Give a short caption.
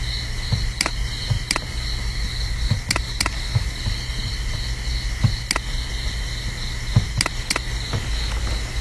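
Computer mouse clicking.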